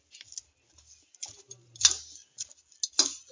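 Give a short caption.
Hands kneading maida dough on a steel plate: soft low thuds of pressing, with a handful of sharp clicks from the bangles on the kneading wrist knocking together.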